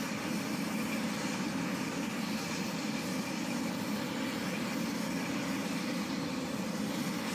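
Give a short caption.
Steady rushing and whining of aircraft engines running, with no break.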